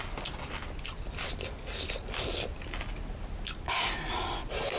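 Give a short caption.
Close-miked chewing of spicy noodles and chicken: many short, wet mouth clicks and smacks.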